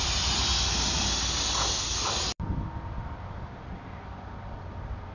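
Gravity-feed compressed-air paint spray gun hissing steadily as it sprays paint, stopping abruptly about two seconds in and leaving only a faint outdoor background.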